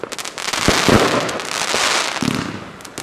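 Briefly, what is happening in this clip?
Chained consumer firework cakes firing fan-shaped volleys.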